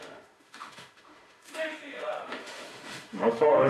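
A man's voice making unclear or wordless vocal sounds, in two stretches, the second louder and ending near the end.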